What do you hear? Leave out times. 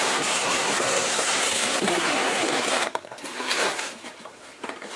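Firewood being hauled and stacked.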